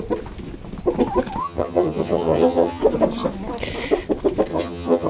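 Chickens clucking: many short, overlapping clucks from several hens, getting busier about half a second in.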